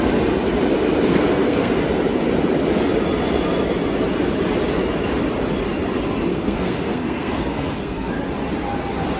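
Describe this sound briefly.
New York City Subway R62 train pulling in alongside and braking to a stop, its wheels rumbling over the rails.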